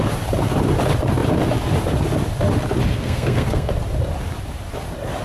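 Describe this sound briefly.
Wind buffeting the microphone in uneven surges, over the hiss and scrape of riding down a snowy slope.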